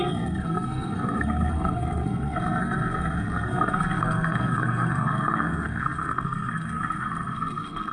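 Thick fish curry bubbling as it simmers in a kadai, with a steady hum underneath.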